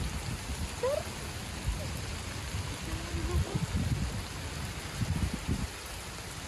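Steady rain falling on a wet paved walkway, an even hiss, with low rumbling buffets of wind on the microphone a couple of times.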